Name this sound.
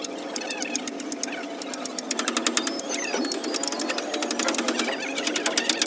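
machine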